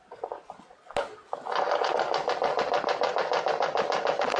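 A single sharp click about a second in, then the rapid, even clicking of a walking Littlest Pet Shop toy's mechanism as it steps across a wooden floor, about nine clicks a second.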